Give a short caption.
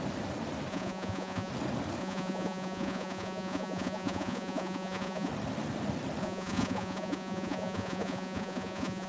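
Water pouring over a concrete dam spillway and churning in the pool below: a steady rush.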